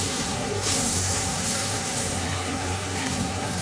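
Salted mackerel sizzling and crackling under the grill of an IH cooktop's fish-grill drawer, the hiss swelling for about a second starting about a second in, over a steady low hum.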